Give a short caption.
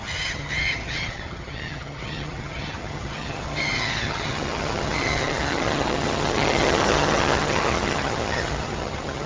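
Seagulls calling.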